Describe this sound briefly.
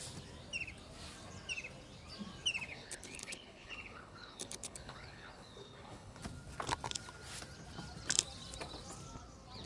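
Outdoor animal calls.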